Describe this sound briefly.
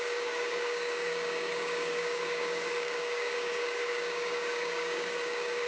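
A small motor or fan running steadily: an even whir and hiss with one constant tone that never changes.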